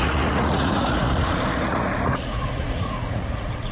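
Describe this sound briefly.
Street traffic: a vehicle passing close by.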